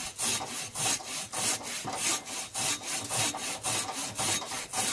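Silky Big Boy 2000 folding hand saw cutting through a small live tree trunk in quick, even strokes, about three to four a second, with a rasp of teeth in wood on each stroke. The sawing stops right at the end.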